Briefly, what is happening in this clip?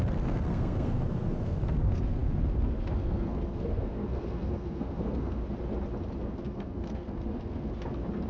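Deep, continuous rumbling like thunder or an eruption, with a faint held tone beneath it.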